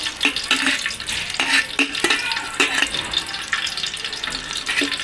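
Melted ghee poured in a thin stream into a metal cooking pot, with a steady hiss underneath and several sharp clicks and taps, most between about a half and three seconds in.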